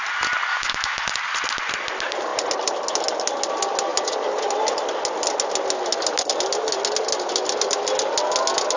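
Wire snips cutting hardware cloth off the roll, strand by strand: a steady run of small, sharp metallic clicks, several a second.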